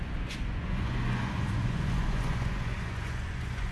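A vehicle engine idling steadily with a low hum, with a few faint clicks over it.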